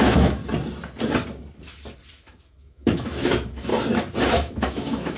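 Hand plane shaving along a reclaimed 2x4 board clamped in a vise: a run of quick scraping strokes about two a second, a pause of about a second near the middle, then more strokes. The planing is taking down the lip left where the board was ripped from both sides with a circular saw.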